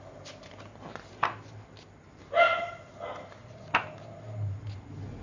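A dog gives one short, high bark about halfway through. A few sharp clicks come before and after it.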